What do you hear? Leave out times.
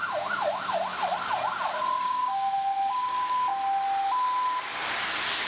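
Mercedes-Benz Atego 1329 fire engine's siren running on an emergency call.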